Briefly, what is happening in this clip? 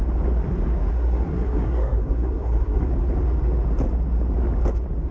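Wind buffeting the microphone of a camera on a moving bicycle, a loud steady low rumble, with a noisy hiss of riding over the road beneath it.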